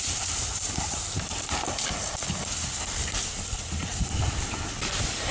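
A ridden horse's hooves striking grass turf in a quick, uneven run of hoofbeats, several a second, as it trots and canters.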